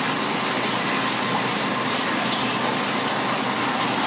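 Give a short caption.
Heavy rain falling steadily, with a few brief bird calls over it now and then.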